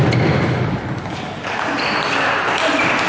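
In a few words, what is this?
table tennis ball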